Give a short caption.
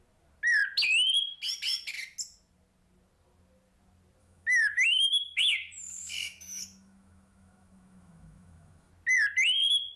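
Orange-headed thrush singing.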